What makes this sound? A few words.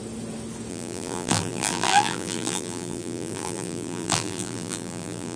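chopping tool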